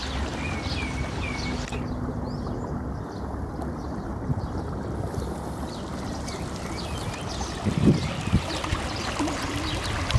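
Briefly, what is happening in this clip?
Muddy floodwater rushing along a concrete channel: a steady, splashing flow.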